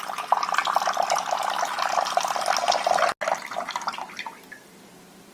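Water poured from a drinking glass into a glass bowl of flour and eggs: a steady splashing stream that breaks off briefly a little over three seconds in, then trickles and fades away.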